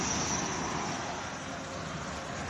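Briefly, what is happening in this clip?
Steady running noise inside a truck cab on a wet road: a low engine hum under tyre and road noise.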